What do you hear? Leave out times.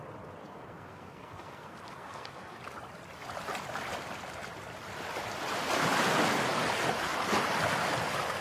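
Waves washing in: a steady rush of water that swells and fades.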